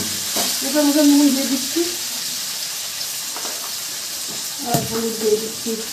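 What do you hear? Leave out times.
Vegetables sizzling in oil in a metal kadai.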